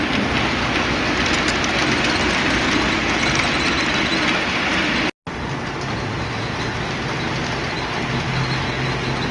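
HO-scale model diesel locomotive running on layout track: a steady whirring and rolling noise. The sound cuts out for a moment just past the middle, then returns with a low hum.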